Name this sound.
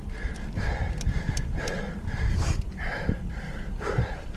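breathing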